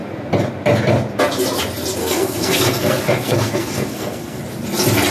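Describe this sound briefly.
Kitchen tap running into the sink while hands rinse something under the stream.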